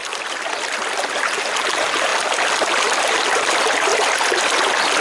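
Muddy creek water pouring over a rock ledge in a small waterfall: a steady splashing rush that fades in and grows louder.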